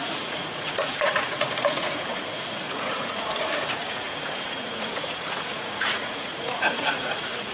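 Steady high-pitched insect drone, crickets or cicadas, running throughout, with a couple of sharp crackling clicks about a second in and another near the end.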